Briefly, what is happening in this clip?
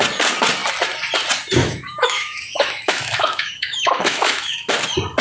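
Backyard hens and a rooster clucking while they feed, with many sharp taps of beaks pecking at a cardboard box and the concrete ground.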